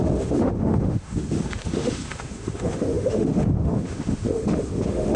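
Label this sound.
wind noise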